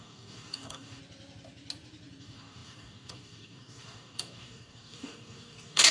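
Light metallic clicks of a hex key working the screws of a small metal lathe's quick-change tool post, roughly once a second. About five and a half seconds in, a much louder metal clank, then a second one just after.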